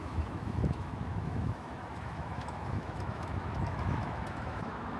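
Footsteps of a person walking on pavement, low thuds about two a second, heaviest in the first couple of seconds, over steady city street noise.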